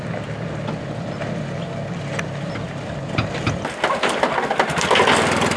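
Six-wheeled Polaris ATV engine running. From about three and a half seconds in, a quickening run of metallic rattles and clanks builds to a loud clatter, and the engine grows louder near the end.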